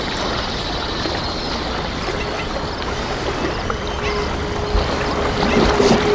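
Gentle lapping and trickling of river water.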